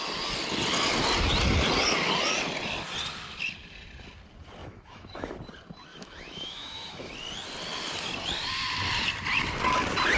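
Typhon 3S RC buggy's brushless electric motor whining as it revs up and down in bursts of throttle through deep snow, getting louder as the car comes back near the end.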